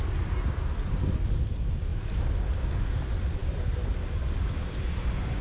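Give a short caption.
Wind buffeting the microphone of a camera on the move, a steady low rumble.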